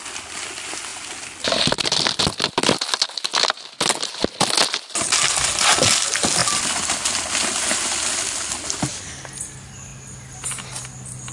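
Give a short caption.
Wrapped KitKat bars crinkling and clattering as they are tipped by hand onto a heaped pile.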